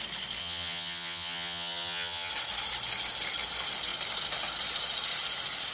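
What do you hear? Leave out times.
A 16 mm scale live steam garden locomotive running with a train in tow, its exhaust beats coming as a fast, even chuffing, over a steady high hiss.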